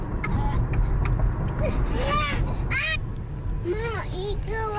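Steady low road and engine rumble heard from inside a moving car, with a young child's high-pitched vocalising breaking in a few times, mostly in the second half.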